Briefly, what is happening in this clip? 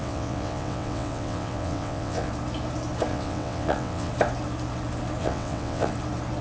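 Kitchen knife chopping green onions on a wooden cutting board.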